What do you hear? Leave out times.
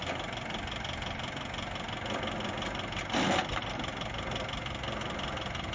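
Shibaura tractor's engine running steadily, driving a rotary levee-building attachment through a PTO shaft.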